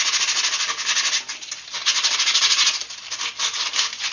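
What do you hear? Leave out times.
A portable oscillating sander, clamped upside down, runs steadily with a hum as a board's curved edge is sanded against its spindle.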